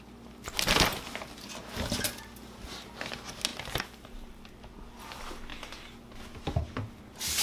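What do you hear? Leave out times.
A fabric cooler bag rustling and bumping against a stainless steel sink as it is handled, with scattered knocks and rubbing.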